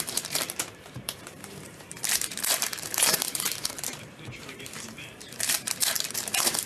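Foil and plastic trading-card pack wrappers crinkling as they are handled and opened, in three scratchy bouts.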